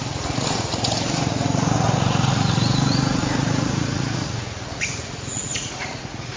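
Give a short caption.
A motor vehicle passing.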